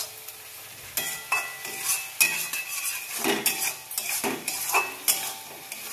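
Metal spatula scraping and knocking against a kadai, some strokes ringing briefly, as an onion and spice masala is stirred and fried, under a light sizzle.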